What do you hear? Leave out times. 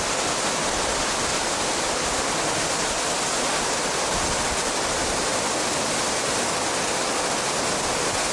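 Waterfall plunging into a rock pool.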